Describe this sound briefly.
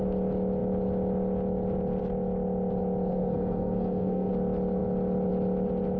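Motorcycle engine running at a steady cruise, its pitch holding level throughout, with a low rumble of wind noise underneath.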